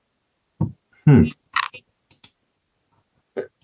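A man's short "hmm" over a video-call connection, with a few brief faint ticks around it and dead silence between, as the call's audio cuts out whenever no one is making a sound.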